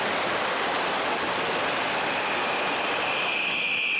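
Fireworks on a ceremonial cart going off in a continuous dense hissing crackle. About three seconds in, a steady high whistle joins it.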